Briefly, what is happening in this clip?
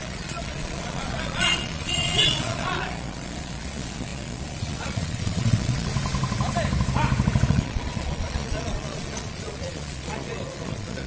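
Street traffic noise: vehicle and motorcycle engines passing with occasional horn toots, mixed with people's voices.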